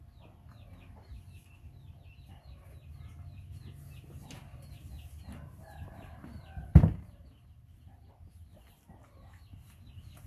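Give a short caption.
Chickens calling: a steady run of short, high, falling peeps with occasional clucks.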